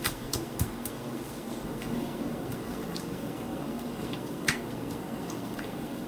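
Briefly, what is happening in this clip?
A hand squishing raw chicken pieces through a thick yogurt-and-spice tandoori marinade in a glass dish: faint wet squelches and a few small clicks over a steady low hum.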